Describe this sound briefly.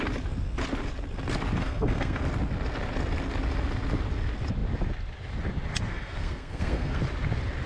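Mountain bike riding over a dirt trail: wind buffeting the microphone over a low rolling rumble, with a steady hum through the first two-thirds and scattered knocks and rattles from bumps.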